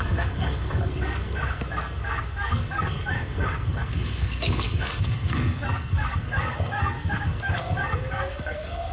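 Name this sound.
animal calls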